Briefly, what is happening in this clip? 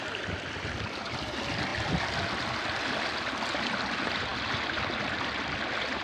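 Water rushing and splashing down a concrete irrigation channel, churning white over stones, in a steady, unbroken flow.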